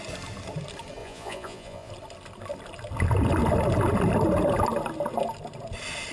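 Scuba regulator exhaust bubbles heard underwater, a gurgling rush that swells for a couple of seconds about three seconds in, then fades.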